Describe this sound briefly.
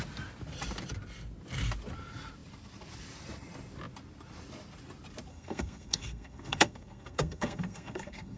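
Scattered clicks and light knocks of hands handling a loose dashboard screen assembly and working at its wiring connector, at irregular moments with quiet handling noise between.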